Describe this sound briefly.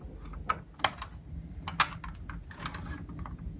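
Sharp clicks and clacks of diecast metal model cars being handled: small opening parts snapping and metal cars knocking together.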